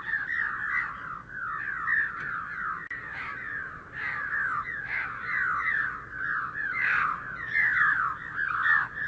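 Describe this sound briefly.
A flock of purple martins calling in flight, a dense, continuous stream of rapid chirps.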